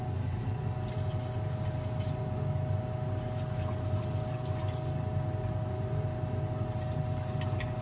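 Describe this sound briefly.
Rinse water being decanted off gold powder from a glass beaker into a glass Erlenmeyer flask.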